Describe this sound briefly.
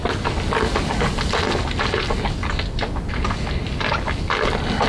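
Wet mouth sounds of a person working a sip of whisky around the mouth: irregular smacks, slurps and breaths, with small clicks.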